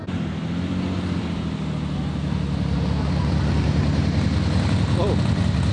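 A dune buggy's engine running close by: a steady low drone that grows slowly louder and sinks a little in pitch.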